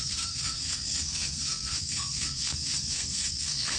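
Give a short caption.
A chakapa leaf-bundle rattle shaken steadily with a dry, rapid, even rustle, over a steady high insect chorus.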